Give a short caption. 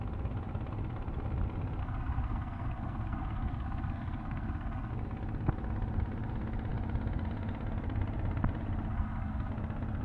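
Boat engine idling steadily, a low continuous hum.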